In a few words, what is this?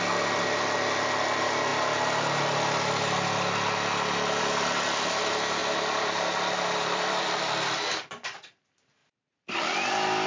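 jigsaw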